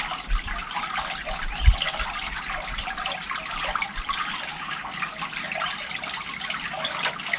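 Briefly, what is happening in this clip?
Water steadily trickling and gurgling as it drains through an unclogged culvert.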